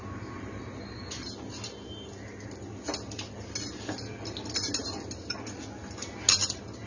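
A red spatula stirring thick paneer curry in a non-stick pan, with scattered clinks and knocks against the pan, the loudest a little before the end, over a steady low hum.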